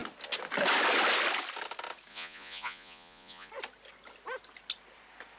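A sudden loud crash-like burst about half a second in, followed by a dog giving short barks and yelps.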